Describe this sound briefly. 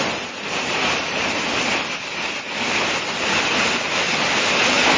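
Tokaido Shinkansen train passing through the station at high speed without stopping: a loud, steady rushing noise.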